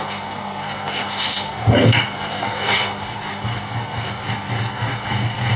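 Dough being pressed and rolled out on a floured wooden tabletop: soft, even rubbing with a knock about two seconds in. The sound cuts off suddenly near the end.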